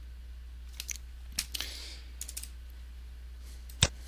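A few computer keyboard keystrokes, scattered short clicks between about one and two and a half seconds in, then a sharper mouse click at the very end. A low steady hum runs underneath.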